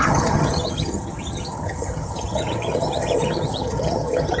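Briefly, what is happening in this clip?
Domestic ducks quacking a few times, each call short and sharp.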